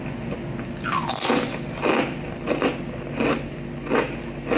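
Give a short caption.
Close-up crunching of purple ube sweet potato chips being bitten and chewed: a steady run of crisp crunches.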